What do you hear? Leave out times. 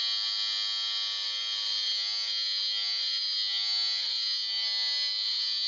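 Norelco Perfect Stubble Trimmer running with a steady high electric buzz as it trims several days' stubble.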